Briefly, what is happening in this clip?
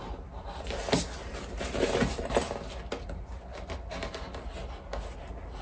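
Small scissors snipping through cork fabric as the edge of a bag is trimmed down. Short irregular cuts and scratchy rustles come from the stiff material being handled.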